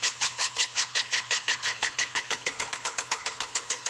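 Wire whisk beating egg white and water in a plastic mixing bowl to a froth: fast, even, noisy strokes against the bowl, about eight a second.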